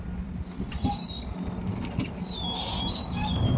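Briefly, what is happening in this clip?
Rear-loader garbage truck running while loading.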